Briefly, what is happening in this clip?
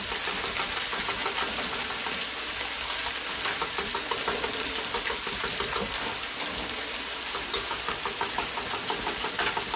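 Eggs and heavy cream being beaten by hand in a bowl: a quick, even clicking of the whisk against the bowl.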